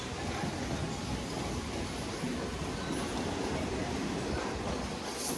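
Mumbai suburban local train running along the track, a loud, steady rumble of coach and wheels heard from on board.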